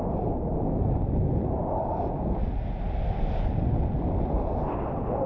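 Wind rushing over the camera's microphone during a paraglider flight: a loud, steady buffeting rumble that dips briefly near the end.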